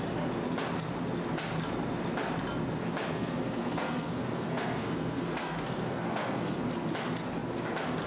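Automatic paper bag making machine running, a regular clatter of mechanical knocks about one to two a second over a steady running hum as it forms kraft paper bags on its cylinder.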